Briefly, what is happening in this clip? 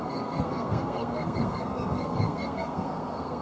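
Osprey calling.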